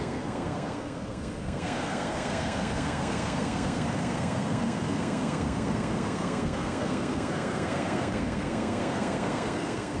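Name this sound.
surf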